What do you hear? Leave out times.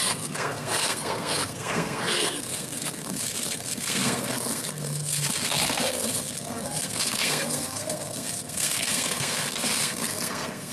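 Dry, gritty sand-cement powder and soft crumbled cement blocks crunching and crackling as hands scoop, squeeze and crumble them, with many sharp crisp crunches.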